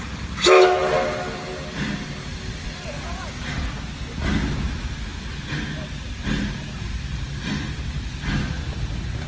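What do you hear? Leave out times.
Black Hills Central Railroad No. 110, a 2-6-6-2T Mallet steam locomotive, standing with a steady low hum.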